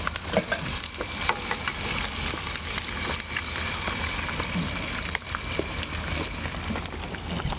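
Food sizzling and frying on a camp stove, a steady hiss with scattered small crackles and pops.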